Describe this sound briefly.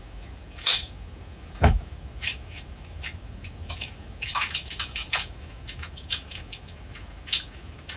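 Packaging being handled and opened in the hands, rustling in irregular spurts.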